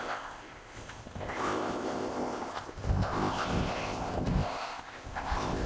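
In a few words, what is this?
skis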